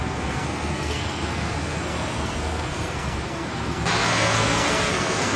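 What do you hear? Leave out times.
Road traffic on a city street: a steady low rumble of passing cars.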